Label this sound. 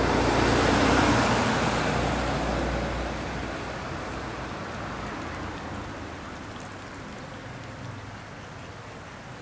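pond ambience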